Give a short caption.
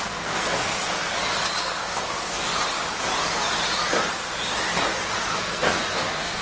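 1/10 electric stadium trucks with 13.5-turn brushless motors racing on a dirt track: motors whining up and down in pitch as they speed up and slow down, tyres scrabbling on the dirt, with several sharp thumps.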